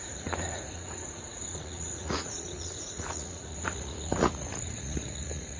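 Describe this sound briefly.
Crickets trilling steadily and high-pitched in the forest.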